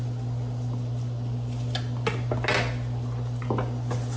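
Chef's knife against a cutting board while fat is trimmed from a rack of raw pork spare ribs: a few short scrapes and knocks, the loudest about two and a half seconds in, over a steady low hum.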